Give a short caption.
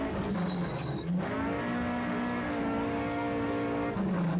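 Rally car engine heard from inside the cabin, revving hard and climbing in pitch through the gears. There is a short drop at each gear change, and a few longer lifts off the throttle before it pulls again.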